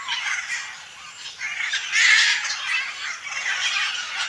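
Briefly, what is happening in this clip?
A pen of turkeys and guineafowl calling.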